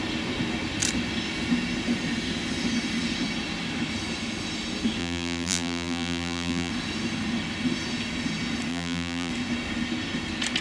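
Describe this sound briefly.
Passenger coaches of a night train rolling slowly past, a steady rumble of wheels on rails.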